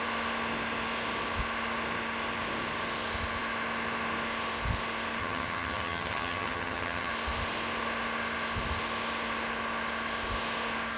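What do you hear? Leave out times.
Cordless battery heat gun running steadily, its fan motor blowing hot air onto a chainsaw crankcase to heat the crank bearing seat before the bearing is knocked out. A steady whir with a constant hum.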